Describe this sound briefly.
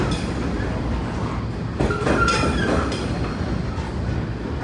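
Freight train wagons rolling past in a steady rumble, their wheels clacking over rail joints again and again, with brief squeals from the wheels now and then.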